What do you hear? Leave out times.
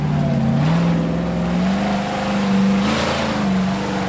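Off-road race vehicle engines revving hard, the pitch rising and falling again and again as the drivers work the throttle.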